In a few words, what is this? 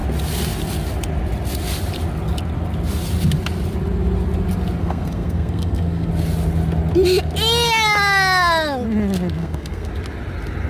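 baby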